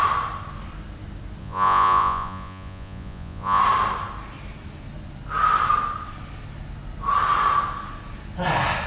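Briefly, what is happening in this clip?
A man breathing hard while holding a plank.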